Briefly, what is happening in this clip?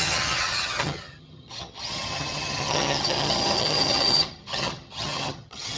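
A montage of power-tool bursts.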